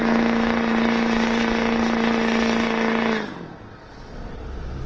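Pickup truck engine revved up and held at steady high revs for nearly four seconds, then dropping off abruptly; a quieter engine rumble follows near the end.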